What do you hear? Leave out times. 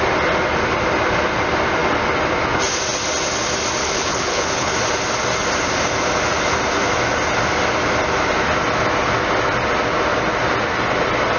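MARC commuter train standing close by with its diesel engine running.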